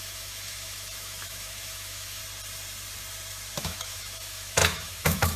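Onions sizzling gently in oil in a saucepan, a steady faint hiss. Near the end, a halved red bell pepper is knocked against the worktop to shake its seeds loose: a couple of knocks, one loud knock, then a quick run of tapping.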